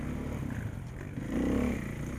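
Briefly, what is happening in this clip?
KTM 450 single-cylinder four-stroke dirt bike engine running at trail pace from the camera bike.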